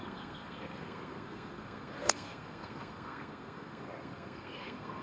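Golf club striking a teed ball on a full swing: a brief swish of the downswing, then one sharp, loud crack of the clubface on the ball about two seconds in. It is a clean, solid strike.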